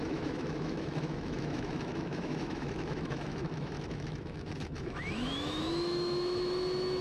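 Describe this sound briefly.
Electric ducted fan of an Avanti V3 RC jet, heard close up from on board: a few short wavering throttle blips early on.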